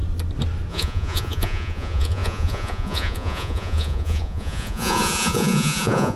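Hand tools and metal parts clicking and scraping as a motorcycle's rear wheel is worked on from below, with one louder rasping scrape about five seconds in. A low steady hum underneath stops shortly before the scrape.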